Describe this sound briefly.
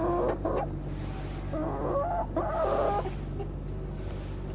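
Chicken clucking.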